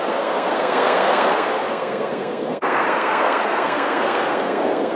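Ocean surf washing up the beach, a steady rush of waves that swells about a second in. There is a momentary dropout a little before the middle, then the rush carries on.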